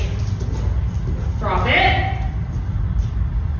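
A woman's short vocal exclamation about two seconds in, over a steady low room hum.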